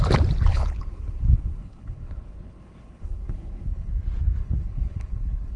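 A small largemouth bass splashing in shallow water as it is released, a short noisy splash in the first second. After it comes a low steady rumble with a few faint clicks.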